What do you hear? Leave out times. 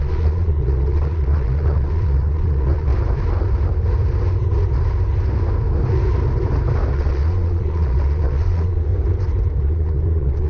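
Wind rushing over a handlebar-mounted action camera's microphone on a road bike at about 24 mph: a loud, steady rumble of wind and road noise.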